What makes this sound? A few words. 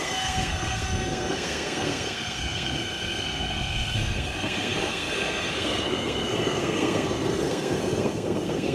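RC helicopter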